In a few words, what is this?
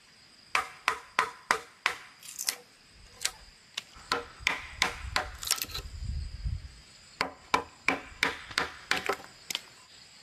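machete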